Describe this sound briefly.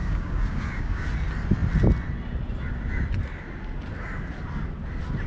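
Crows cawing again and again, short calls scattered all through, over a steady low rumble of wind on the microphone.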